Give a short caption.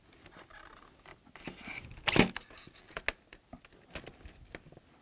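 Small plastic clicks and handling rustle as wire-harness plugs are pulled apart from a refrigerator dispenser's control board.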